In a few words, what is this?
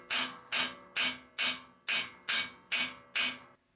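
hammer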